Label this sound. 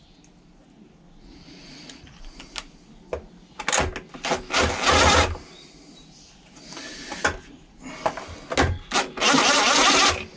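drill-driver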